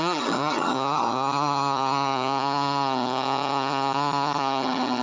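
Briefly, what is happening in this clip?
Two-stroke chainsaw cutting into the trunk of a mahogany tree. Its engine pitch repeatedly sags as the chain bites into the wood and climbs back as the load eases.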